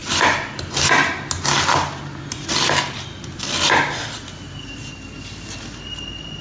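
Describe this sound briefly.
Chef's knife slicing a small red onion on a wooden cutting board: about a dozen irregularly spaced cuts. Some cuts build briefly through the onion, and each ends in a sharp knock of the blade on the board.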